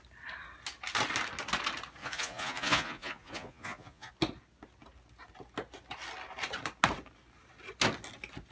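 Wrapping paper tearing and crinkling as a gift is unwrapped, then a cardboard box being handled and its lid opened: an irregular run of rustles, taps and clicks, with a few sharper taps near the end.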